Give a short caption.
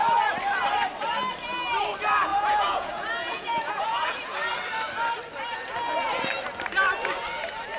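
Many voices shouting and calling over one another from players and spectators at a netball game, with footsteps on the hard court and a few sharp knocks.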